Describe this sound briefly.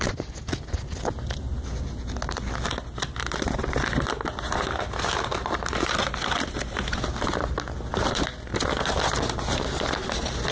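Sheets of printer paper rustling and crinkling as they are handled, with scattered sharp clicks and knocks.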